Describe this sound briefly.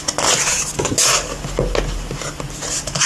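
Pages of a colouring book being turned by hand: a few soft paper rustles and flicks.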